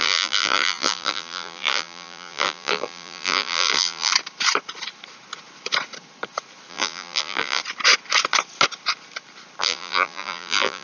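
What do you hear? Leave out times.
Paper being folded and creased by hand into an origami box: a run of short crackles and scrapes as the folds are pressed down against a paper pad.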